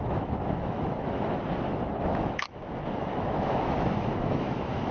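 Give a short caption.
Steady rush of wind over the microphone mixed with tyre rumble and rattling from a downhill mountain bike descending a dirt trail at speed.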